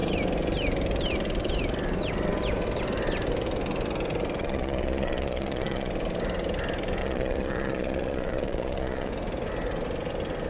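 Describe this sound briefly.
Outdoor ambience.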